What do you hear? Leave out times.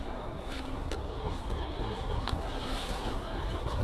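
Footsteps crunching and rustling through dry fallen leaves and brush, a dense run of crackles and snaps, with a steady low rumble on the handheld microphone.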